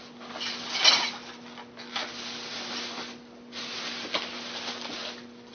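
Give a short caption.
Rummaging and handling of items.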